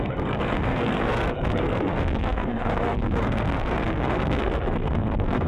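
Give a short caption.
Loud, steady wind noise on the microphone, mixed with the rumble of a bicycle rolling over paving stones and cobbles.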